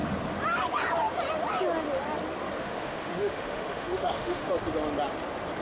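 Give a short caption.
River water rushing steadily over a rock ledge and through shallow rapids.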